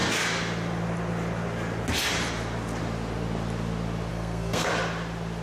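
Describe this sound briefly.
Boxing gloves landing punches in sparring.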